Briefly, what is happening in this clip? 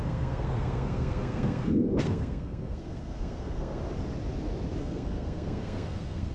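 Steady air rush inside a glider cockpit with a low hum.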